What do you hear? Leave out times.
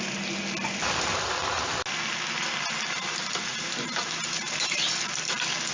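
Masala-coated taro (arbi) pieces deep-frying in hot oil in a steel kadai.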